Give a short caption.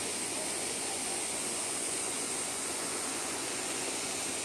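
Dolphin high-pressure cleaner running with its lance open: a steady hiss of the high-pressure water jet over the running pump.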